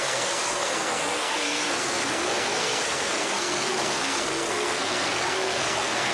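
A pack of dirt modified race cars' V8 engines at racing speed on a dirt oval, loud and dense, with several engine notes rising and falling as the cars accelerate and lift through the turns.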